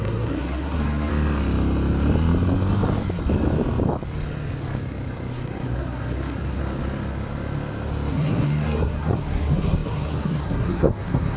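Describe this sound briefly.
Motorcycle engine pulling away.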